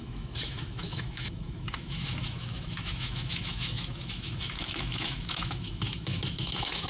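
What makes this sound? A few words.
plastic packet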